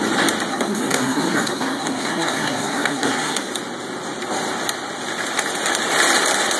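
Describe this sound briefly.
Heavy hail hitting window glass: a dense, rapid clatter of countless small impacts over a steady rush.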